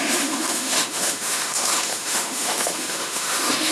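Soft rustling and scuffing of a knitted sock being stretched and pulled over a child's shoe, with a few faint clicks from handling.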